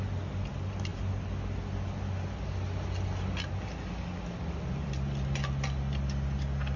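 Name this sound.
vehicle engine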